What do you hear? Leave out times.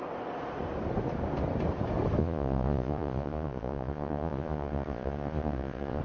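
Steady rushing noise of wind and rough sea aboard an offshore supply ship under way, with waves breaking along the hull and a low rumble underneath.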